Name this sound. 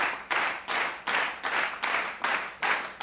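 applause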